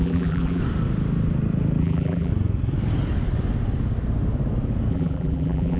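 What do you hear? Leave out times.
Motorcycle being ridden, engine running under a heavy rumble of wind and road noise on the bike-mounted microphone.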